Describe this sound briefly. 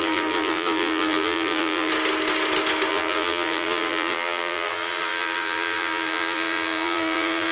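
A 500-watt electric mixer grinder running at full speed with a steady high whine, grinding hard dried ginger.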